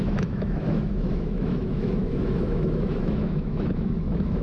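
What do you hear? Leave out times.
Steady, loud wind rumble on the microphone of a bike-mounted camera while cycling along a street, with road noise and a few faint knocks.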